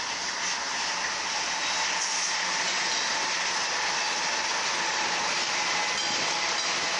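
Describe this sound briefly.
Double-stack intermodal freight train rolling past downgrade.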